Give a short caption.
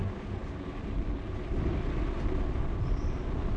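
Steady low rumble of a bicycle ride over sidewalk paving: wind on the action camera's microphone mixed with tyre and frame vibration.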